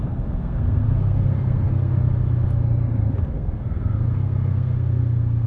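Honda CB500F's 471 cc parallel-twin engine and exhaust running steadily on the move while the bike slows down, mixed with wind rush. The low engine note breaks off briefly about three and a half seconds in, then picks up again.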